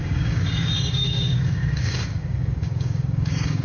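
Plastic toy aeroplane being handled and turned over, giving three short scraping rustles, over a steady low hum.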